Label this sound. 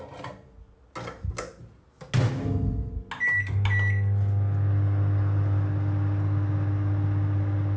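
microwave oven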